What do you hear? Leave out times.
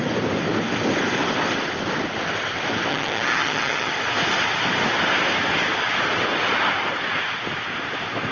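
Jet airliner passing close by.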